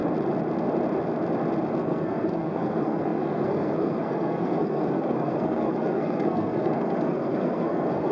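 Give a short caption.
Steady cabin noise inside a Boeing 737-700 in flight: the drone of its CFM56-7B turbofan engines mixed with rushing airflow. It stays even, with no change in pitch or level.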